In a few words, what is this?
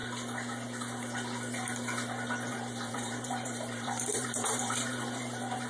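background noise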